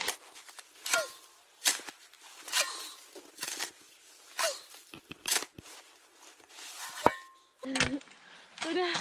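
Metal-bladed shovel cutting and scooping into deep snow, a short crunching stroke about once a second.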